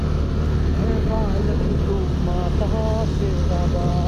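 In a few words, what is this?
motor scooter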